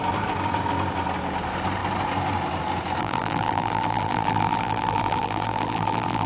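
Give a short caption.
Boat's outboard motor running steadily.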